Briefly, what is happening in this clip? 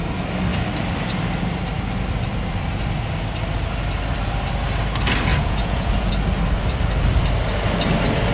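Fendt tractor engine running with a McHale round baler working behind it, a steady mechanical clatter.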